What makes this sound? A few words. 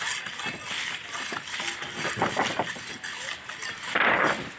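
hand tool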